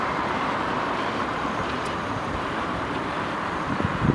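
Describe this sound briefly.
Steady noise of road traffic.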